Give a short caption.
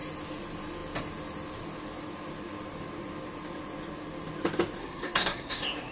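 Pressure cooker venting steam in a quick pressure release after cooking, with its weight lifted by hand.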